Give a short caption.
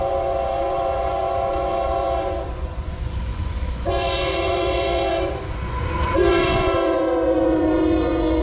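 Union Pacific freight locomotive's multi-chime air horn sounding a series of long and short blasts as the train approaches, over a rumble that grows louder as the train nears.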